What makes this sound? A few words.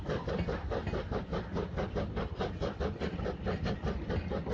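steam locomotive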